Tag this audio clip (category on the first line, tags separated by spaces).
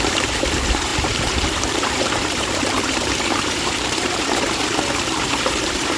Sound effects > Natural elements and explosions
loop Phone-recording rapid rapids rushing water